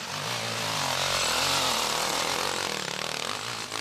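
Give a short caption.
Enduro motorcycle engine revving hard under load as the bike climbs a steep, muddy slope.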